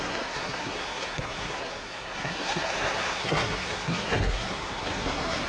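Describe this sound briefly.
Water hissing and rushing along a sailing yacht's bow as it moves through brash ice, with wind on the microphone and occasional sharp knocks.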